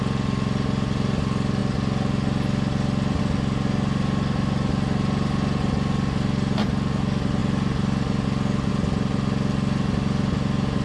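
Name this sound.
engine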